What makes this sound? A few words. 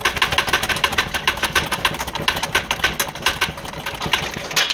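piston press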